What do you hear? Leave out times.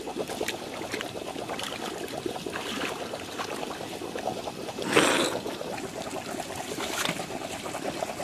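A stream of water pouring from a pipe into a tank crowded with koi, splashing steadily.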